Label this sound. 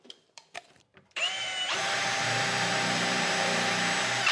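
cordless drill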